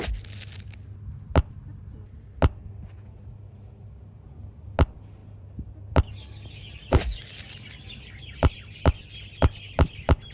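A series of short, sharp knocks, spaced about a second apart and then coming faster, roughly two a second, near the end. A steady hissy background comes in about five and a half seconds in.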